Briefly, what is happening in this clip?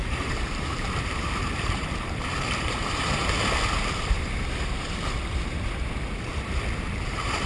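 Water washing along a sailboat's hull.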